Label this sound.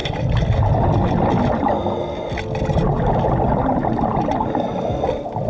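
speargun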